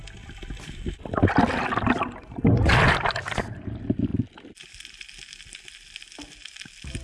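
Water gurgling and rushing around an underwater camera, with two loud gushes about one and two and a half seconds in, then quieter water noise.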